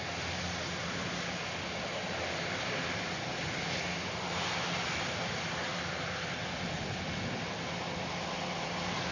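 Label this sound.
turboprop aircraft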